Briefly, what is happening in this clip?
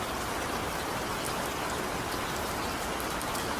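Steady rainfall: a dense, even hiss with scattered sharp ticks of individual drops striking close by.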